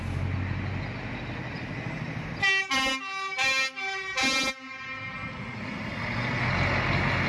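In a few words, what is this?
truck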